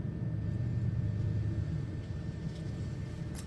ATM Wells Fargo Emeryville
ATM Wells Fargo
Emeryville, CA, USA, 18 November 2010